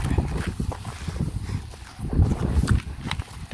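Wind rumbling and buffeting on the microphone in uneven gusts, with a few sharp clicks and knocks near the end.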